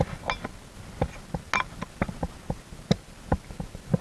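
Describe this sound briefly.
Fly line being stripped in by hand: scattered soft clicks and taps at an irregular pace.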